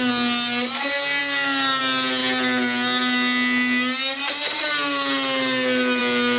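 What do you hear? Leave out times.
Oscillating multi-tool with a metal-cutting blade running as it cuts away a reinforcing wood block behind fibreglass. It makes a steady high buzz whose pitch dips and recovers several times as the blade bites.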